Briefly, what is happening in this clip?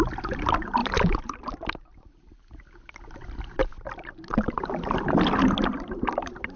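Water heard from underwater as paddle strokes churn it: bursts of gurgling bubbles coming and going, with sharp knocks at irregular intervals.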